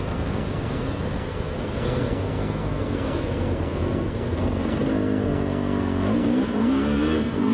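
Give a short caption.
Husqvarna TE 300 two-stroke enduro motorcycle being ridden, its engine revving up and down over and over as the throttle is opened and closed.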